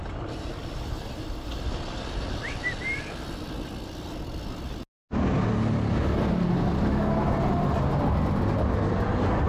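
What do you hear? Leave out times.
A BMX bike rolling along paved sidewalk, with street traffic making a steady rush of noise. After an abrupt cut, louder restaurant room noise with a low steady hum.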